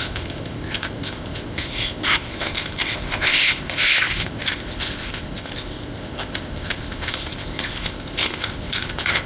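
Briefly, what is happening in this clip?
Paper leaflets and white cardboard packaging inserts being handled: faint rustles, scrapes and small taps.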